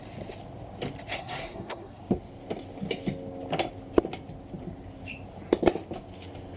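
Scattered sharp metal knocks and clinks of tools and steel parts being handled at a bench vise, with the strongest about halfway through and again near the end.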